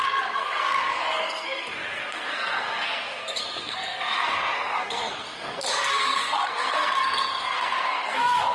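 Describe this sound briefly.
Basketball game sounds in a gymnasium: a ball dribbled on the hardwood floor, sneakers squeaking and voices calling out across the hall.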